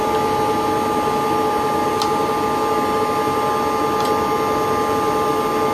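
Steady hum and whine of running video equipment, a videotape deck and CRT monitor, with a few soft clicks as the monitor's front-panel buttons are pressed, the sharpest about two seconds in.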